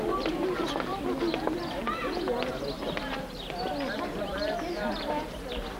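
Outdoor background of indistinct people's voices with birds chirping and calling throughout.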